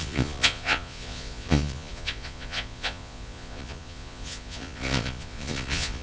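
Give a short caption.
Scattered metallic clicks and knocks of hands working at the rear wheel and derailleur of an electric cargo bike during rear-wheel removal.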